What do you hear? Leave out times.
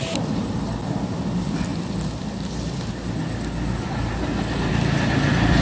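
A motor vehicle driving past on the road.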